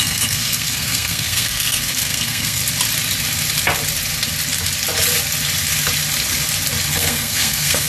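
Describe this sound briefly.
Pasta and vegetables sizzling steadily in a frying pan over a gas flame.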